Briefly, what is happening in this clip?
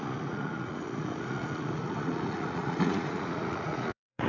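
CAF Urbos 100 tram running steadily. After a cut, a tram's electric traction motors give a whine that rises in pitch and grows louder as it accelerates.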